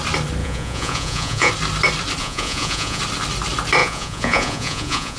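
Boar shaving brush being worked in a shaving bowl to build lather: a faint swishing with a few sharp clinks of the brush against the bowl, irregularly spaced.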